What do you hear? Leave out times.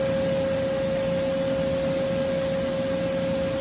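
Franklin HD145 CNC beam drill line running: a steady machine noise with a constant high whine.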